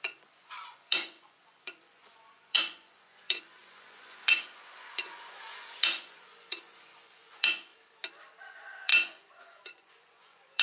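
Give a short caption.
Hand hammer striking a steel rebar bar on a small steel post anvil.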